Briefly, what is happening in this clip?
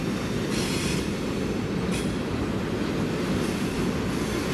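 Freight cars of a long mixed freight train rolling past: a steady rumble of steel wheels on the rails, with scattered clicks and clanks over the rail joints.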